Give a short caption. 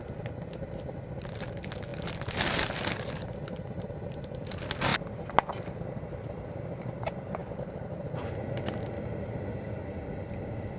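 Ingredients being handled and dropped into a hot pot.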